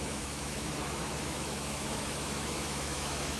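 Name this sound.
spray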